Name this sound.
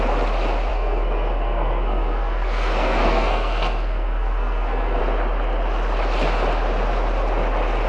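sea waves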